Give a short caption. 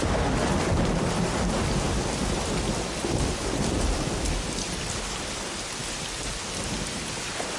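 Steady rain falling.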